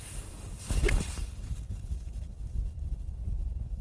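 Golf club swishing through a swing and striking the golf ball with one sharp click about a second in.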